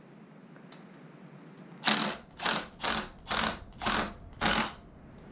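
Six short ratcheting rasps in a row, about two a second, from hand work at a bicycle's bottom bracket while a pedal-assist sensor and crank arm are fitted.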